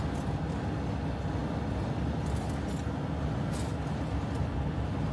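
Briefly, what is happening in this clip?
Steady road and engine noise heard inside a campervan's cab driving along a motorway.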